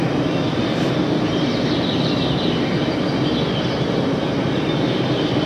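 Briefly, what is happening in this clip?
The installation's soundtrack for volcanic landscapes.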